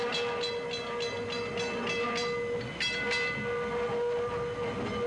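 A bell clanging rapidly, about three strikes a second, for the first three and a half seconds as an electric trolley car pulls in, over a steady high hum.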